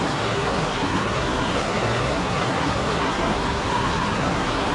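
River water rushing steadily over rocks, an even, loud hiss with no breaks.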